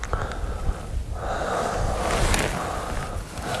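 A person breathing close to the microphone, with a long, soft breath through the middle and a few faint clicks early on.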